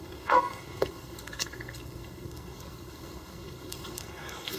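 A sharp clink of tableware about half a second in, with a brief ring, then a lighter tap, and quiet chewing.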